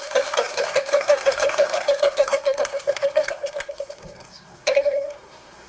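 Moktak (Buddhist wooden fish) struck in a roll that speeds up and grows fainter until it fades out, then one last single stroke about four and a half seconds in.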